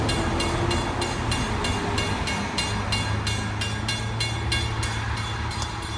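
Railroad grade crossing bell ringing in quick, even strokes, about three a second, over the low rumble of an approaching diesel train. The bell fades out near the end.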